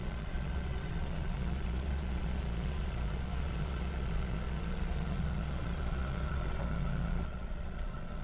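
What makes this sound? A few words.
car exhaust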